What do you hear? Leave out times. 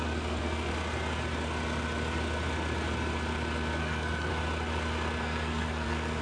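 Large engine of the barge's work equipment running at a steady speed: a deep, even hum with a higher whine over it.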